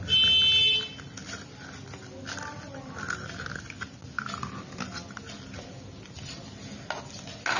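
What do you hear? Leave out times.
Hands fitting the plastic impeller cover and casing back onto an air cooler submersible water pump: faint handling rattles.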